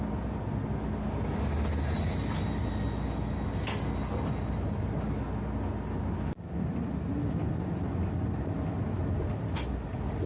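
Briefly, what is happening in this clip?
Toei city bus heard from inside the cabin.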